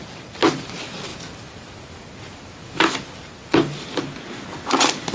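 A few soft, separate taps and rustles of trading cards being handled and squared up in the hands, and of a foil booster pack being pulled from its cardboard display box.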